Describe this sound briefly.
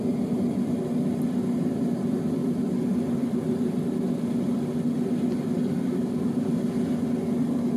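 Steady low machine hum holding one constant pitch.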